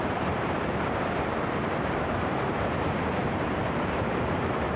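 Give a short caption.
Zenith CH 750 Cruzer light aircraft in cruise flight: a steady rush of wind over the wing-mounted camera, with the engine and propeller droning under it, unchanging throughout.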